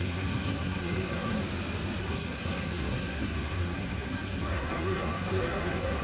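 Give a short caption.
Steady low rumble of a moving commuter train heard from inside a passenger car.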